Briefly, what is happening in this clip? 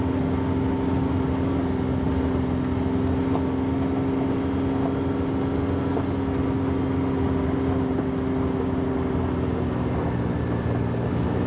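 A Kawasaki Mule Pro-FXT side-by-side on the move, heard from inside the cab. Its 812 cc three-cylinder engine and drivetrain make a steady drone over the rumble of the ride on a dirt trail.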